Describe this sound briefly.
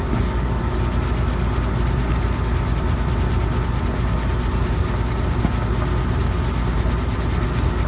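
Fine 0000 steel wool rubbed by hand over the repaired bite plate of a metal mouthpiece: a faint, steady scratchy rubbing, the smoothing stage after 600-grit paper.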